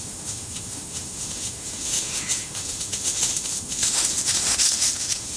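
Dry leaf litter crackling and rustling under Geoffroy's spider monkeys walking over the forest floor. The crackles come as quick irregular strokes, loudest about three and a half to four and a half seconds in, over a steady high hiss.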